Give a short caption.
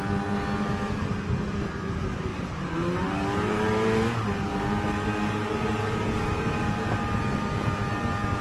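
Two-stroke snowmobile engine under way, its pitch rising and falling with the throttle.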